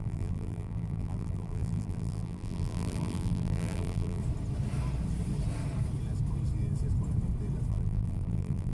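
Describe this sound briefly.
Car cabin noise while driving downhill: a steady low rumble of engine and tyres on the road.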